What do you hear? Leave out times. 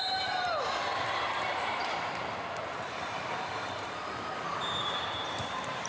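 Volleyball being played in a large echoing gym: the ball struck and bouncing, sneakers squeaking on the hardwood court, and players and spectators calling out.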